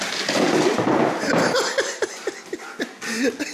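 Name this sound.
dog claws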